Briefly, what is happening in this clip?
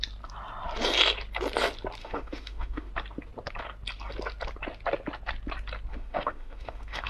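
Close-miked wet mouth sounds of biting and chewing oily braised lamb intestines: a dense run of small smacking clicks.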